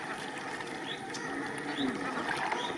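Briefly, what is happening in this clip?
Water dripping and splashing from an orange plastic bucket lifted out of a shallow flooded rice field, with scattered short bird chirps.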